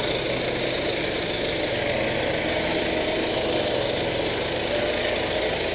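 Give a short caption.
John Deere backhoe loader's diesel engine running steadily as the machine drives with its front bucket raised.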